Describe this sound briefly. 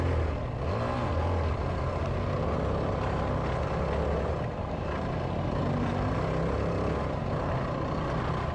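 Enduro motorcycle engine heard from on board while riding a rough dirt trail, running steadily under changing throttle.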